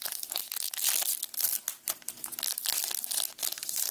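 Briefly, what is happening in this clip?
Shiny wrapper of a Topps baseball card pack being torn open and crinkled in the hands.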